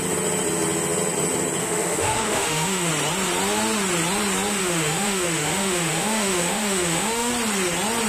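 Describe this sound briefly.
Losi 5ive-T 2.0's two-stroke gasoline engine idling steadily just after a pull start, choke open, on a rich break-in fuel mix.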